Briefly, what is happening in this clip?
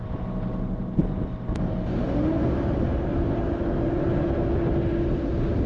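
Excavator engine running steadily.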